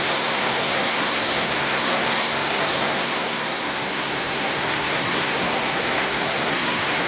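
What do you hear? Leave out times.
Trümmelbach Falls, glacial meltwater plunging through a gorge inside the rock, making a steady, dense rush of falling water and spray.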